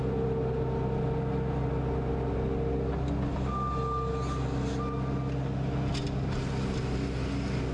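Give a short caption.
Loader engine running steadily under working load while scraping manure slop down a concrete barn alley.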